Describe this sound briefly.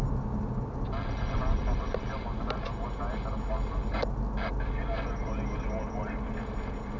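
Road noise inside a moving car: a steady low rumble of engine and tyres, with several short sharp clicks or knocks scattered through it.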